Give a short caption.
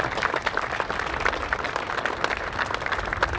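A small crowd applauding, many hands clapping at an even level.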